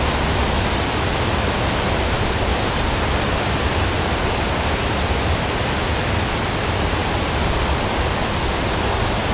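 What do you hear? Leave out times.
Steady outdoor background noise, heaviest in a low rumble, with no distinct events.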